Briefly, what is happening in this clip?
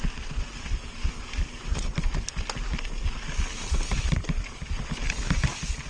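Mountain bike descending rough dirt singletrack at speed: a steady wind rumble on the action camera's microphone with a constant clatter of the bike rattling over bumps and stones.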